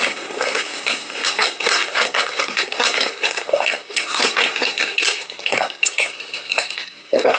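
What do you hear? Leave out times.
Close-miked chewing of a strawberry dipped in Nutella: wet, squishy mouth sounds with many small clicks.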